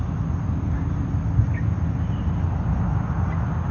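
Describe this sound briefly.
Scattered short, rising bird chirps over a steady low background rumble.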